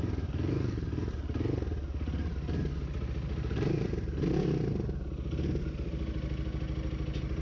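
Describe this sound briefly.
Hanway Scrambler 250's single-cylinder, air-cooled four-stroke engine running under way.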